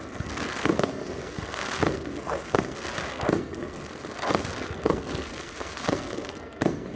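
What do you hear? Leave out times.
Aerial fireworks going off in a continuous barrage.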